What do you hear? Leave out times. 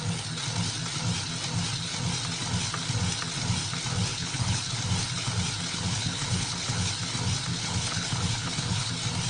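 A few sharp clicks.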